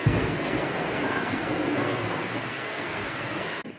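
Steady rushing outdoor noise with faint background voices and a single low thump about a quarter second in; the noise stops abruptly near the end.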